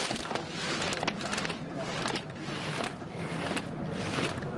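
Slalom skis scraping over hard, icy snow in quick rhythmic turns, a hiss with each turn about every half to three-quarters of a second. Sharp clacks of slalom gates being struck come in between.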